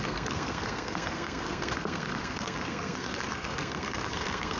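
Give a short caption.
Steady rain falling, with a few scattered sharp drips tapping at irregular moments.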